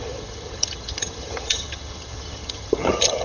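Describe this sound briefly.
Metal climbing hardware, carabiners and rappel gear, clinking and clicking now and then as it is handled and clipped.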